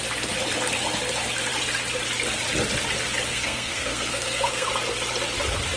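Water running steadily from a recirculating sluice box's spray bar, down the sluice over the riffles and splashing into the tub below, with a low steady hum underneath.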